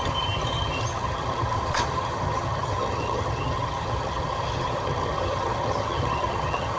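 A single sharp knock about two seconds in, from a heavy cast-metal part being handled over its wooden crate. Behind it is a steady low outdoor hum with a few faint bird chirps.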